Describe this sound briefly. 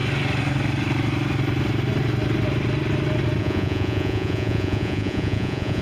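Race car engines idling in the autocross pre-grid, a steady low drone that runs unbroken.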